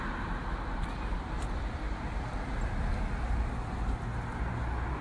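Steady road-traffic noise: a continuous low rumble with a fainter hiss above it.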